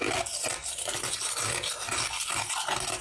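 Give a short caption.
Crushed ice being chewed close to the microphone: rapid, dense crunching and crackling as the hard ice fractures between the teeth, with a few short pauses.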